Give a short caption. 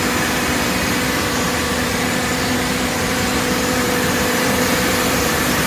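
TCM horizontal hydraulic baler running.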